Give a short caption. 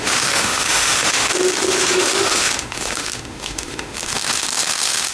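Thin clear plastic wrapper crinkling and crackling as hands peel it open around a coconut-covered sponge cake, in irregular stretches with short pauses.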